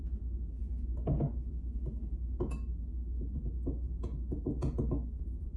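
Metal spoon clinking and scraping against a glass mixing bowl while a spice marinade is stirred: a few separate taps, then a quick run of clinks around four to five seconds in, over a low steady hum.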